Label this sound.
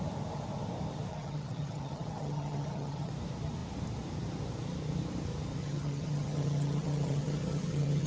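vehicle engine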